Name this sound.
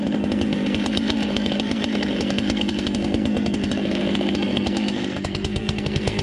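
chainsaw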